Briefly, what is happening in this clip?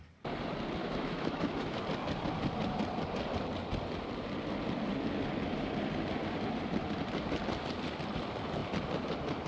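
LEGO Powered Up battery train running on plastic track close by, with a dense rapid clicking of its wheels over the track joints.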